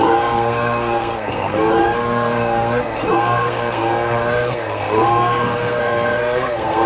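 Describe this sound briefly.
Stihl 070 two-stroke chainsaw at full throttle, ripping lengthwise through a red meranti log.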